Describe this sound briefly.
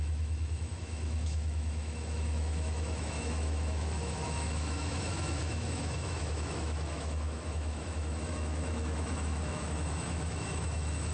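Freight train led by EMD SD40-2 diesel locomotives approaching slowly and passing close by, with a deep, pulsing diesel rumble.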